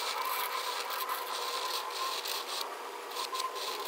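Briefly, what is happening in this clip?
Flex-nib pen scratching across paper in quick rhythmic strokes as it draws rows of small loops, with short pauses between runs. A faint steady hum lies underneath.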